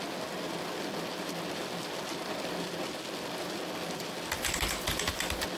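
Fast computer-keyboard typing for about a second near the end, a quick run of clicks over a faint, steady rain-like hiss.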